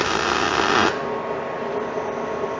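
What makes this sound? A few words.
welder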